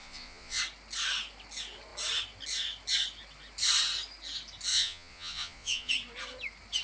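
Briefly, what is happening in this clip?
Juvenile male satin bowerbird's courtship display: a run of short, quick calls and clicks.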